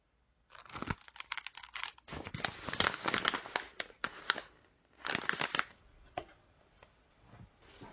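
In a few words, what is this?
packaging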